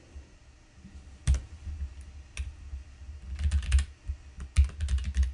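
Typing on a computer keyboard: irregular keystrokes in short runs. There is a sharp single keystroke about a second in, and quicker flurries of keys in the second half.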